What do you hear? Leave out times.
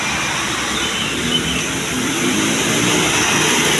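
Isuzu Panther's diesel engine idling with an even low clatter.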